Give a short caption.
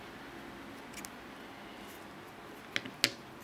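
Light plastic clicks and taps of a white plastic iPhone 4 dock being handled and set on a desk.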